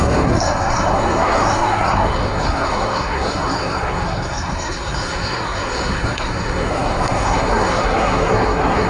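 Steady outdoor rumble and hiss with no clear single source, broken by two short sharp clicks, one about six seconds in and one at the end.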